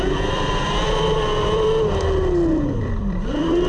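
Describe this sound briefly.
600cc micro sprint's motorcycle engine at racing speed, heard from the car's seat, its pitch climbing and falling over and over as it revs on the straights and backs off into the turns of a dirt oval.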